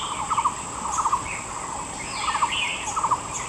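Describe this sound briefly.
Forest ambience of birds chirping and calling over a steady high-pitched insect drone, with a fast pulsing call running throughout.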